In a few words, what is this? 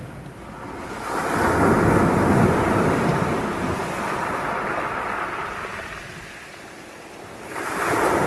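ocean waves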